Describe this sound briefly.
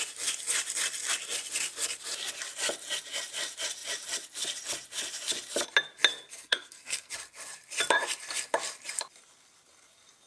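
Hand sanding a metal angle-grinder part with abrasive: quick back-and-forth rasping strokes in two long spells.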